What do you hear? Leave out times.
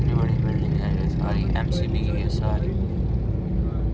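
Steady low rumble of a car's engine and tyres heard from inside the cabin while driving through city traffic, with brief voices in the background.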